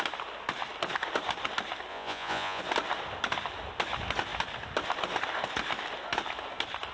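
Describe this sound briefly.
A squad of pistol shooters firing at the same time in a timed field-shooting series.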